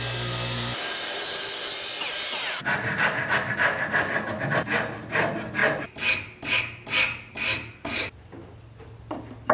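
Table saw running, then spinning down with a falling whine about two and a half seconds in. After that, quick back-and-forth rasping strokes of a hand tool on wood, about two to three a second, thinning out near the end: the opening in the rail is being worked to fit a walnut block.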